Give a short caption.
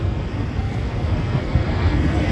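Freight train boxcars rolling along the track.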